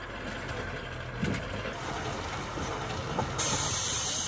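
Zetor Forterra 9641 tractor's four-cylinder diesel engine running steadily during log winching, with a loud hiss lasting about a second near the end.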